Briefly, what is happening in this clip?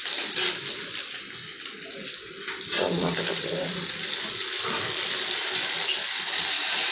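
Chopped onions and tomatoes sizzling in hot oil in a kadai, stirred with a steel spatula: a steady frying hiss.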